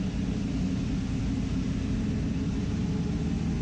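Twin-turbo 376 cubic inch LS V8 running steadily at idle on the chassis dyno, with no revving.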